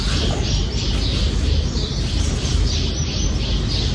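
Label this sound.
bird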